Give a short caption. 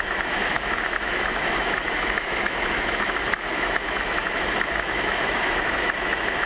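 Steady high motor whine with road and wind noise from the small vehicle carrying the camera.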